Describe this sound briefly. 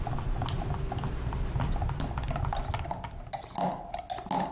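Silicone-coated wire whisk stirring dissolved gelatin into a thick strawberry cream in a glass bowl, with soft repeated scrapes and clicks against the glass.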